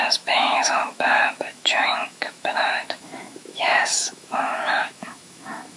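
A person whispering a run of short phrases.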